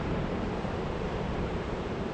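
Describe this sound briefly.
Steady wind and surf noise on an ocean beach, with wind buffeting the microphone. It holds at an even level throughout.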